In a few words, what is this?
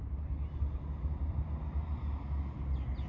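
electric train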